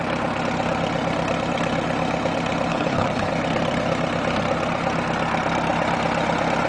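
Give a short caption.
Vintage tractor engine running steadily at a constant speed, driving a circular sawmill through a long flat belt. The saw runs free with no cut heard.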